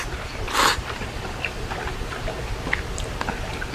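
Udon noodles slurped from a bowl: a slurp cutting off right at the start and a second short slurp just under a second in. Then soft chewing with faint scattered clicks.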